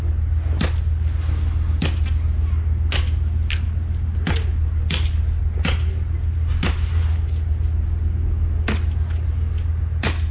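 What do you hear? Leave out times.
Machete blows chopping into a split tree branch.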